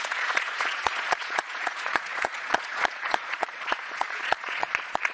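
Audience applauding: many hands clapping steadily, starting right after the closing thank-you of a talk.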